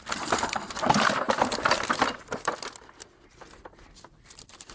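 Mesh fishing keepnet being pulled about and shaken over a basin: the netting rustles and crackles, loudest for the first three seconds, then dies down to scattered clicks.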